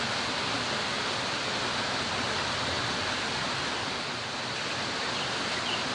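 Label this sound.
stream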